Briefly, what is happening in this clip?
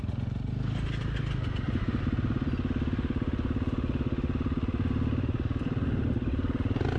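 Dirt bike engine running as the bike is ridden off-road, its revs rising and falling.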